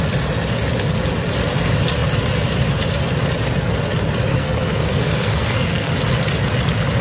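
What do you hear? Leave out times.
Masala-coated fish fillets sizzling as they shallow-fry in hot oil in a frying pan, a steady hiss over a low hum.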